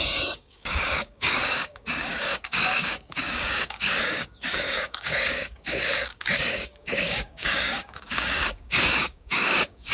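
Aerosol spray-paint can sprayed in short, even bursts, about two a second, each a brief hiss with a gap between, coating metal lamp parts.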